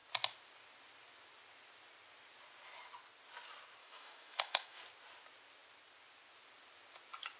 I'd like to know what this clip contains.
Sound effects > Objects / House appliances
Mouse click
Clicking and scrolling with mice
computer, mouse